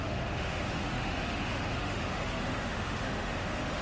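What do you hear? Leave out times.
Fiat 640 tractor's four-cylinder diesel engine running steadily under load while it belt-drives a threshing machine that is being fed crop stalks. The engine and the thresher make one loud, even mechanical sound.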